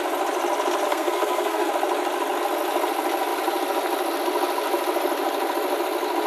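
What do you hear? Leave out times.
Diesel engines of a Swaraj tractor and a JCB 3DX backhoe loader running with a fast clatter as the tractor moves off pulling a trolley loaded with soil.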